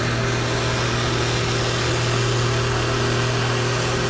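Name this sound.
tractor engine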